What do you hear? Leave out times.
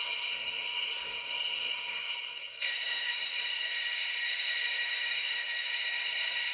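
Bandsaw running and cutting through thick wood, a steady motor and blade whine with high, even tones.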